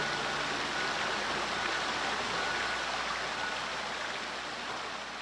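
A fountain's water splashing and spilling into its basin, a steady rushing hiss that fades slightly toward the end.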